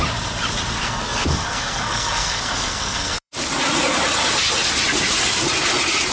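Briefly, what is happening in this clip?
Pressure-washer water jet spraying and splashing against a car's body: a steady hiss.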